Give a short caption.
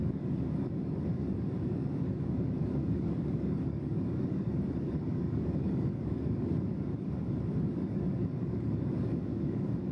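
Steady cabin noise inside a Boeing 767-300 airliner in flight: a constant low rumble of the jet engines and rushing air, with a faint steady whine over it.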